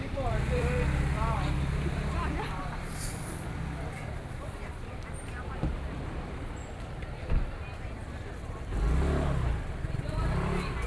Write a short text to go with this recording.
Walking through the market, Traffic Sound, Binaural recordings, Zoom H4n+ Soundman OKM II